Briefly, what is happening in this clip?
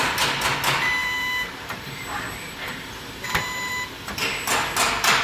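Robotic spot-welding guns making welds.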